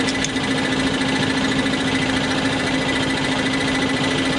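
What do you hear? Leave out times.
Diesel injection pump test bench running steadily, a continuous mechanical rattle with a steady hum, while a few faint metallic clicks come from a wrench counter-locking the Bosch inline pump's tappet lock nuts.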